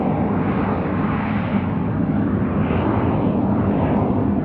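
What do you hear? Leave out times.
Cirrus SF50 Vision Jet's single Williams FJ33 turbofan at takeoff power as the jet rolls down the runway, lifts off and climbs away. A steady, loud jet rush with a low hum underneath, its tone sweeping up and down in a slow swishing pattern as the aircraft moves.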